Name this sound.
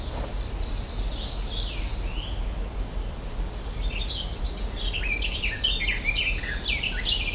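songbirds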